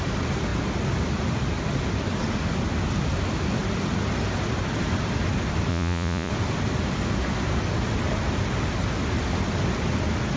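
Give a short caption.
The Tanaro river in flood after bursting its banks, muddy floodwater rushing across the street and over the railings in a steady, unbroken rush of noise.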